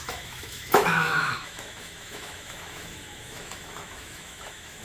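Hands mashing boiled matoke (green cooking bananas) in a metal pot: a sharp knock against the pot about a second in, then faint, soft handling sounds with a few light clicks.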